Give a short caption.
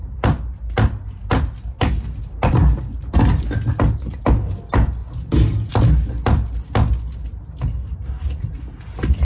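Hammer blows on the top course of an old brick wall, knocking bricks and mortar loose.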